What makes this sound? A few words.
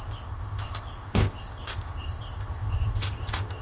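metal fittings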